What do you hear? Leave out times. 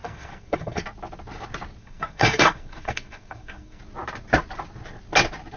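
Plastic parts of a BMW E46 ZKW xenon headlight being handled and prised apart by hand.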